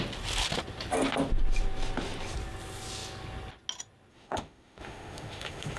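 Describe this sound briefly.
Yerba mate being prepared: the paper bag of dried yerba rustles and crackles as it is handled.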